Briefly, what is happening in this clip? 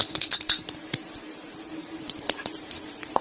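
A thin stick scraping and picking dark crumbly residue out of a small round plastic case, a run of quick clicks and scratches.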